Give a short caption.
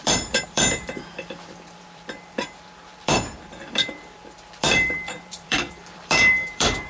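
Hand hammer striking a hot iron bar laid over a triangular hardy tool on the anvil, notching the bar, with a bright ring after each blow.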